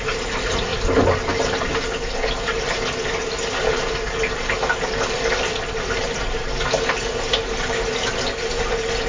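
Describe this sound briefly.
Gorenje WA 65205 washing machine heard from inside its stainless steel drum during a wash: steady running water over a steady hum.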